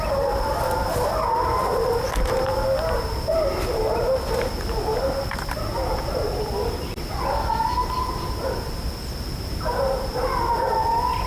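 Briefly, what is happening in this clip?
A pack of hunting dogs baying and howling as they follow the scent of a wild boar: many wavering, overlapping calls that go on with hardly a break.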